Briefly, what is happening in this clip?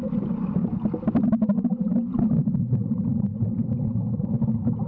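Underwater sound of a pool during an underwater hockey game, heard from a submerged camera: a dense, steady low rumble with gurgling and wavering tones, and many scattered sharp clicks and knocks.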